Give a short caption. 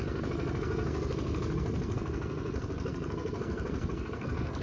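Kubota walking tractor's single-cylinder diesel engine running steadily, with no change in speed.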